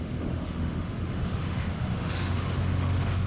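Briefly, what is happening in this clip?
Street traffic on a town road.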